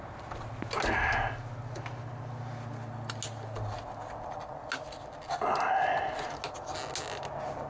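Speedometer and odometer gauge pod being worked out of a truck dashboard: several sharp clicks and knocks of the panel against the dash, with a man grunting with effort about a second in and again near six seconds. A low hum stops about four seconds in.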